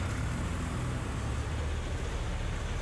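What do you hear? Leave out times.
Vintage tractor engines running, one idling close by, while tractors drive through a shallow ford with water splashing around their wheels.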